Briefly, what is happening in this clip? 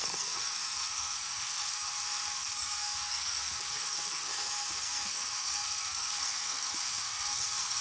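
Small robot's electric drive motors and gear train whirring steadily as it drives across a concrete floor.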